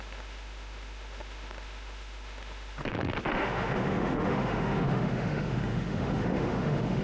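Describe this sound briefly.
Avalanche coming down a slope.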